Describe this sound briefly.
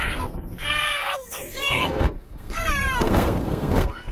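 Two women screaming as a slingshot ride flings them into the air: about four long, high-pitched screams that rise and fall, with wind rumbling on the microphone underneath.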